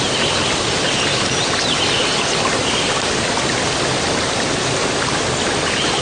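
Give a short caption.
Steady rush of running water, with a few faint high chirps now and then.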